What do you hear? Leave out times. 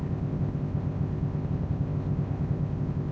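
Steady, loud cabin noise of a Boeing 777-200ER in cruise: the low engine and airflow drone heard from an economy seat.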